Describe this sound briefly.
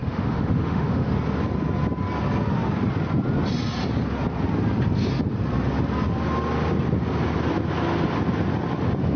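XGMA wheel loader's diesel engine running steadily as the loader digs into and carries sand, with faint whines that rise and fall.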